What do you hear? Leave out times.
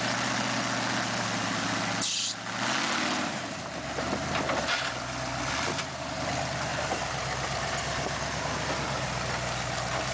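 Rock-crawling buggy's engine running under load, its speed rising and falling as the throttle is worked while it climbs a rock ledge, with a few sharp knocks from the buggy on the rock.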